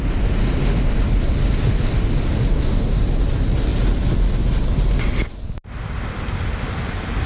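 Steady rain and road noise inside a car moving on a wet highway, with rain hitting the windshield. A cut about five and a half seconds in drops to a slightly quieter, duller steady road and wind noise.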